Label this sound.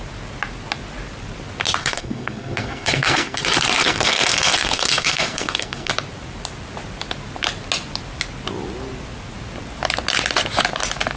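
candy wrapper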